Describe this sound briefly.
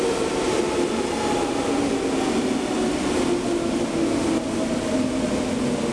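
Medellín Metro train running alongside a station platform, its electric motor whine falling steadily in pitch as the train slows, over a steady rumble of wheels on rail.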